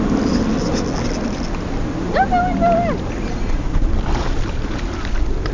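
Wind buffeting the microphone with a steady low rumble. Partway through, a short exclamation is held on one pitch for under a second.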